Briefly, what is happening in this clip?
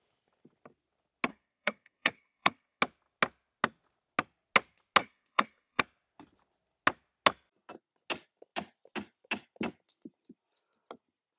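Hatchet head knocking a bent wooden rib down into place inside a birch bark canoe.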